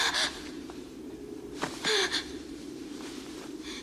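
A person gasping twice, two short sharp breaths about two seconds apart, over a steady low hum.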